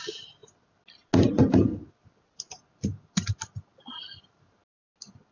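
Typing and clicking on a computer keyboard and mouse: a quick run of loud keystrokes a little over a second in, then scattered single clicks.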